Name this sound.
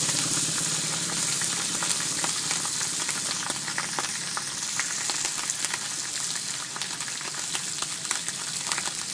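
frying bacon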